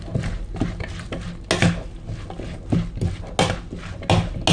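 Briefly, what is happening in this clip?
Chopped vegetable salad being stirred in a bowl with a spoon: irregular clicks and knocks of the spoon against the bowl over the wet rustle of the vegetables.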